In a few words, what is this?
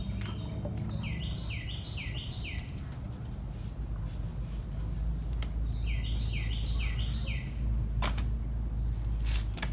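songbird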